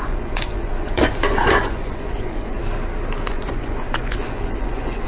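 Light clicks and clinks of a fork against dishes and the grill tray while eating, with a few sharp clicks about a half to one and a half seconds in and smaller ticks after.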